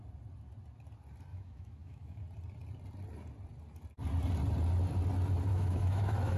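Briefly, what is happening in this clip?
Drag-racing cars doing burnouts.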